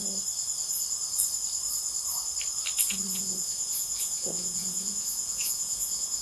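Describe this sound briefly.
A night-time chorus of crickets: a continuous, high, finely pulsing trill.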